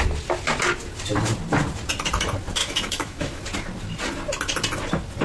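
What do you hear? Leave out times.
Irregular light clicking and scuffling: cats' paws and claws shifting on a tiled floor as a tom mounts a female.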